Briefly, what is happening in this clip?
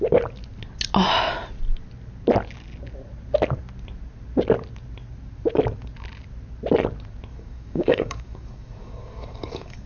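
Close-miked swallowing and mouth sounds of someone drinking makgeolli.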